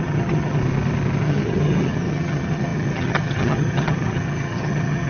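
An engine running steadily, with a brief rise in pitch about two seconds in.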